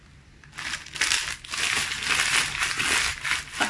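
Brown paper bag crinkling and rustling as it is handled and folded, starting about a second in and stopping just before the end.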